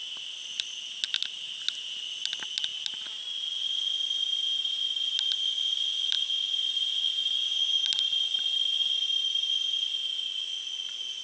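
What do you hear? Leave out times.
Forest insects calling in a steady, high-pitched chorus.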